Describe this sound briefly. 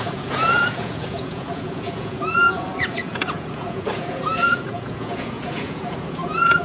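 Animal calls.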